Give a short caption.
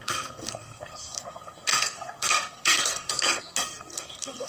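Metal ladle stirring chicken curry in a rice cooker's metal inner pot: irregular clinks and scrapes of metal on metal.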